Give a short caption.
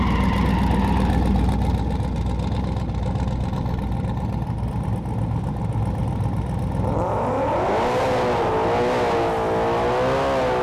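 Turbocharged V8 of a Pontiac Trans Am drag car running with a steady low rumble.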